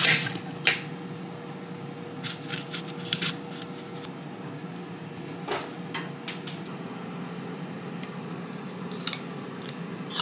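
Kitchen knife cutting a firm apple into slices: a series of short, crisp crunching cuts and knife taps at irregular intervals, then a crunchy bite into a slice near the end.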